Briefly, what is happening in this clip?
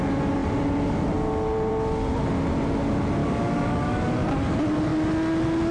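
BMW S1000RR sport motorcycle's inline-four engine pulling at highway speed under heavy wind rush.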